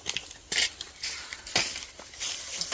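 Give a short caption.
Footsteps crunching and rustling in dry grass and brush, faint and irregular.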